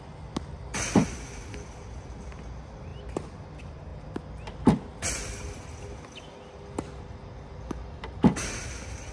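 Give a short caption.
Battery-powered Tennis Tutor ProLite ball machine firing tennis balls at a steady feed rate.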